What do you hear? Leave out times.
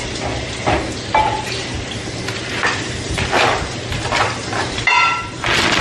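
A wooden spoon scraping and knocking against a large stainless steel mixing bowl and disposable aluminium foil pans as noodle casserole mixture is scooped out and spread, in a run of irregular clatters.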